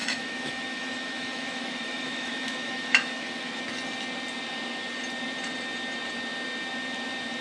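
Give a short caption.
Electric arc welding a railroad spike to a steel plate.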